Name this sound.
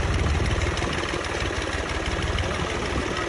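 tractor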